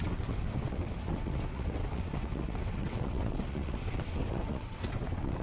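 Graham-Paige 612's six-cylinder engine running as the car drives along a gravel road, heard from a camera mounted on the car's body, with a steady rumble and many irregular knocks and crunches from the tyres and bodywork on the rough track.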